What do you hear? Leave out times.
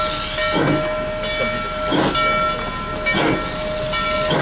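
Rio Grande Southern #20, a narrow-gauge 4-6-0 steam locomotive, chuffing as it pulls a freight train away.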